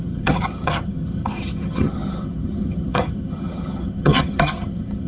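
Plastic slotted spatula knocking and scraping against a nonstick frying pan as fish fillets are turned. About six sharp clacks, the loudest about three and four seconds in, over a steady low hum.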